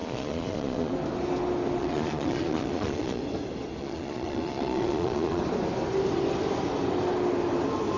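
JR 115 series 300-subseries electric train pulling away from the platform and gathering speed as it runs close past. Its motors and gears whine in several steady tones over the rumble of the wheels, with a few sharp clicks about three seconds in.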